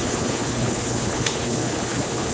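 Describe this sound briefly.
Steady hum of commercial kitchen ventilation, with occasional sharp metallic clicks of steel tongs against a sauté pan and plate as pasta and seafood are plated.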